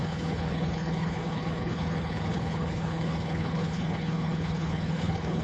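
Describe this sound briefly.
Yanmar SV08-1 mini excavator's small diesel engine running steadily while its boom and arm are worked.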